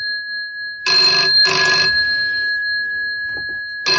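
The bell of an old GPO 332L Bakelite telephone ringing a British double ring: two short rings in quick succession about a second in.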